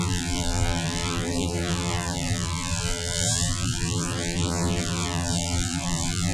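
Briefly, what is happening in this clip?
Steady hum and hiss.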